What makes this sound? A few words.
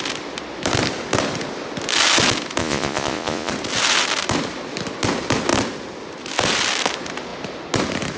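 fireworks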